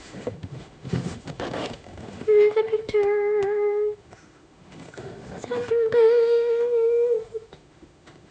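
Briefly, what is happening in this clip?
A girl humming two long held notes.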